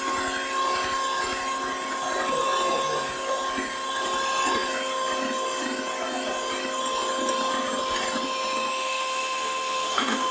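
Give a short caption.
Electric hand mixer running steadily at one speed, its motor whining at a constant pitch as the beaters whip egg whites in a glass bowl, with occasional light clicks.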